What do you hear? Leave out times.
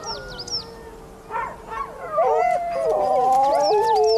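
Several huskies howling together: long overlapping howls at different pitches, some held and some sliding up and down, with quick high yips now and then. The sled dogs are restless and eager to get going.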